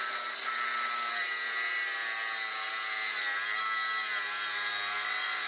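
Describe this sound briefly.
Metabo WB 18 LTX brushless cordless angle grinder cutting steel with a thin cut-off disc: a steady high whine over a grinding hiss, the pitch wavering as the disc bites.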